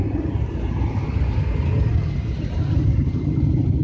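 Engine of a pulling vehicle at a truck pull, running loud and steady at high revs.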